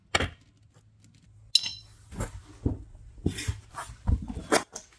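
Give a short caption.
Irregular clinks, knocks and scrapes of hand tools and metal parts against the steel track frame of a mini excavator as the track-tensioner access cover is refitted.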